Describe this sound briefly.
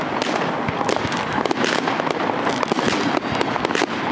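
Many fireworks going off at once: a dense, continuous crackle of bangs and pops.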